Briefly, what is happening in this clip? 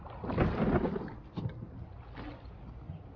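Water slapping and splashing against the hull of a small fishing boat, with wind on the microphone and a few light knocks.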